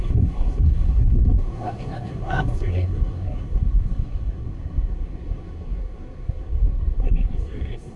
Columbus College of Arts & Design, walking two blocks south to get a sandwich
OH, USA